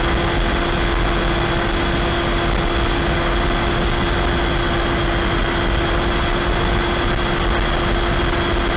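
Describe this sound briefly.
Onboard sound of an Easystar II RC model plane's electric motor and pusher propeller, recorded from the plane in flight. A steady whine runs over rushing airflow and low wind buffeting on the microphone.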